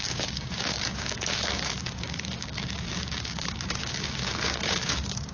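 Small clear plastic bags of diamond-painting drills crinkling as they are handled, with irregular crackles throughout, loudest about a second in.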